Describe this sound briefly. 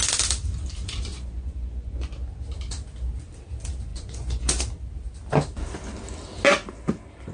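A thin plastic detergent jug being handled and cut with scissors, with irregular crinkles, scrapes and sharp clicks of the plastic.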